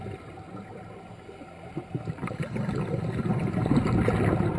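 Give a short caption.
Scuba divers exhaling through their regulators, heard underwater.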